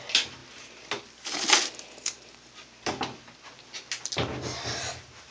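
Handling noise: scattered light taps, clicks and rustles as things are moved around on a bathroom counter, with a longer rustle near the end.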